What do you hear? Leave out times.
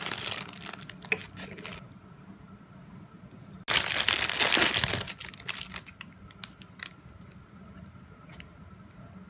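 Plastic packaging crinkling and rustling in repeated bursts as a parcel is unwrapped by hand: a grey poly mailer bag and clear plastic wrapping.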